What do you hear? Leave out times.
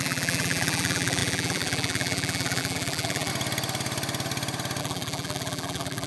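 Two-wheel hand tractor's single-cylinder diesel engine running steadily under load as it drags a leveling board through a flooded rice paddy.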